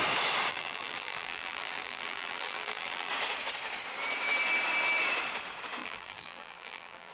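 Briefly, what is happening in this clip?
A bonnet-nosed JNR 485-series limited-express electric train passes at speed.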